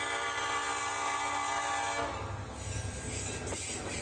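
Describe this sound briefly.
Diesel passenger locomotives (an EMD E8A leading a BL-2) sounding a multi-chime air horn for a grade crossing.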